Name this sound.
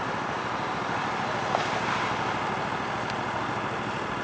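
traffic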